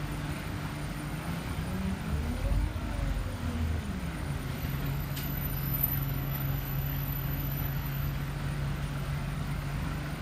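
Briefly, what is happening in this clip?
Scania Omnicity city bus's diesel engine heard from inside the passenger cabin.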